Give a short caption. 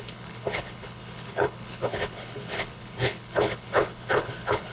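Kitchen knife chopping small red chili peppers on a wooden cutting board.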